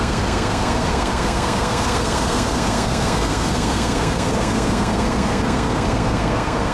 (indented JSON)
{
  "title": "Rte de Belval, Esch-sur-Alzette, Luxemburg - wind, machine sounds",
  "date": "2022-05-11 11:40:00",
  "description": "Esch-sur-Alzette, machine sounds from the nearby Acelor Mittal plant premises, fresh wind in trees\n(Sony PC D50, Primo EM172)",
  "latitude": "49.49",
  "longitude": "5.97",
  "altitude": "298",
  "timezone": "Europe/Luxembourg"
}